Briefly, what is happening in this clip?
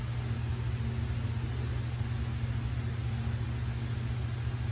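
A steady low mechanical hum runs throughout.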